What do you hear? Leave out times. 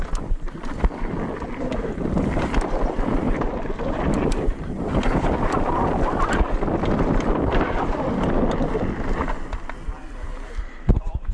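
Mountain bike descending a dry, rough dirt trail at speed: a steady rush of wind on the microphone and tyres on dirt, with frequent clattering knocks from the bike over bumps and roots.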